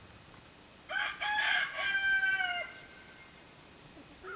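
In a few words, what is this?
rooster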